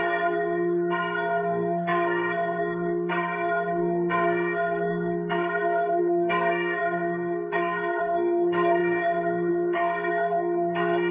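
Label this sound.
church bell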